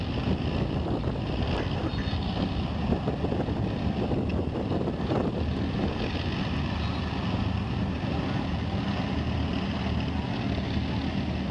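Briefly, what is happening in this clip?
Avro Lancaster bomber taxiing on its four Merlin V12 engines, running together at taxiing power in a steady, loud, deep drone.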